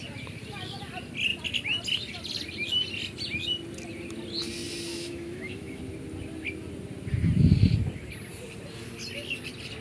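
Small birds chirping and twittering in quick short calls, busiest in the first few seconds. A loud low rumble near eight seconds, lasting under a second, is the loudest sound.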